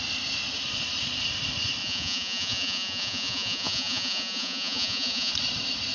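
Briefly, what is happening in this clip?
A garden hoe scraping and chopping loose soil as a furrow is drawn, heard as soft irregular thuds under a steady rushing background noise.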